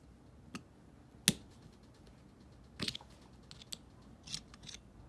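Scattered sharp metallic clicks and taps as a pick tool works a small coil spring into place on a Honda CT70 clutch assembly. The loudest snap comes about a second in, with a cluster of lighter clicks later on.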